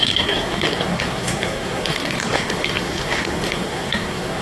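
Close-up crunching and chewing of a piece of crispy-shelled crab, with sharp irregular crackles as the shell breaks between the teeth.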